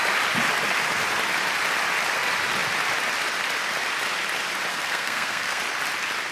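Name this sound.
applause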